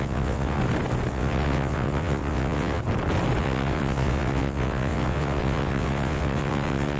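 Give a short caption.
Motorcycle engine running at a steady cruise of about 60–65 km/h, an even hum under heavy wind rush on the microphone.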